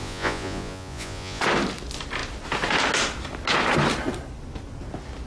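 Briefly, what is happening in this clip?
Handling sounds from a large flat package being picked up and moved.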